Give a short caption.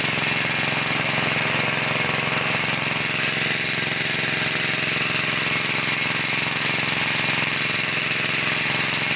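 Small engine driving a tubewell pump, running steadily, with a heavy stream of water gushing from the outlet pipe and splashing down.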